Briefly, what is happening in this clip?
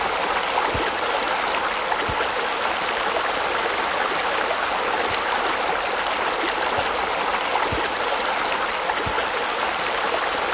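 Steady rushing splash of pool water features: fountain jets and bubblers falling into the water.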